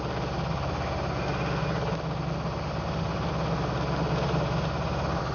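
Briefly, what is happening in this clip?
Volvo Penta MD2B two-cylinder marine diesel running steadily at cruising speed, over a constant rush of water and wind.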